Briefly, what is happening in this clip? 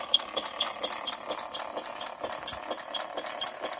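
Hand-built scale-model Corliss engine running slowly, its valve gear and moving parts making a steady, even ticking rhythm.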